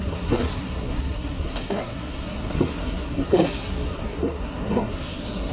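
Passenger train coach rolling slowly out of a station, heard from its open doorway: a steady low rumble with irregular wheel clacks over rail joints and points about once a second, the loudest a little past the middle.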